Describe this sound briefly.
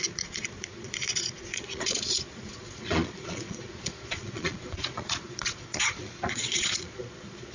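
Crinkly rustling of folded paper strips being handled and pressed flat on a table, in short scattered bursts.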